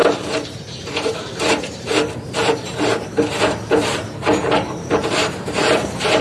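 A hand tool worked back and forth against a metal fitting on a JCB's underside, making repeated rasping, squeaky strokes, about two or three a second.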